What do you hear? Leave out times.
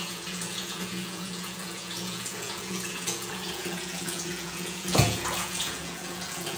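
Steady rush of running water over a low steady hum.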